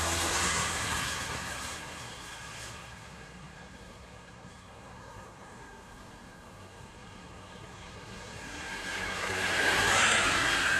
Soundscapes > Urban
VEHBy-Zh6 Road, car, motorcycle, bike pass by, highway, AM 070, in front of a restaurant at the junction between Manacapuru Novo Airão FILI URPRU
Veículos. Passando, atravessando estrada, perspectiva, AM-070 em frente ao entroncamento Novo Airão-Manacapuru. Veículos, carros, motos, motocicletas, caminhões, bicicletas. Gravado na AM-070, Amazonas, Amazônia, Brasil. Gravação parte da Sonoteca Uirapuru. Em stereo, gravado com Zoom H6. // Sonoteca Uirapuru Ao utilizar o arquivo, fazer referência à Sonoteca Uirapuru Autora: Beatriz Filizola Ano: 2025 Apoio: UFF, CNPq. -- Vehicles. Pass by, crossing road, perspective, recorded at the AM 070 highway, in front of a restaurant at the junction between Manacapuru and Novo Airão. Cars, trucks, motorcycles and bikes. Recorded at the road AM-070, Amazonas, Amazônia, Brazil. This recording is part of Sonoteca Uirapuru. Stereo, recorded with the Zoom H6. // Sonoteca Uirapuru When using this file, make sure to reference Sonoteca Uirapuru Author: Beatriz Filizola Year: 2025 This project is supported by UFF and CNPq.
brasil, highway, field-recording, pass-by, ambience, estrada, vehicle, soundscape, amazon, car, amazonia